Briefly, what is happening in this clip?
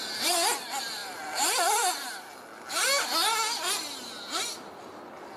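Alpha Plus nitro engine of an RC buggy revving up and easing off again and again.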